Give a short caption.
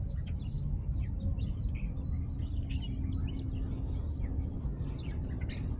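Small birds chirping repeatedly.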